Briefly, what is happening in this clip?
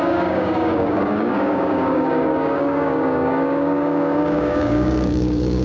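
Drag-racing superbike engines. First a pair winds up and shifts as it runs away down the strip.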